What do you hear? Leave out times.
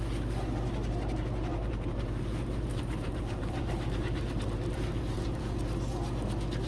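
Fingers scrubbing shampoo lather through wet hair at a salon shampoo bowl: a continuous squishy, crackling sound of bubbles and hair, over a steady low hum.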